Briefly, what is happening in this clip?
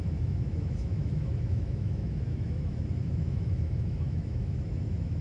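Jet airliner's underwing turbofan engines heard from inside the cabin during takeoff and initial climb: a loud, steady deep rumble.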